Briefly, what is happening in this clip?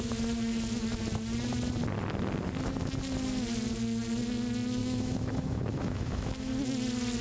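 DJI F450 quadcopter's motors and propellers buzzing steadily in flight.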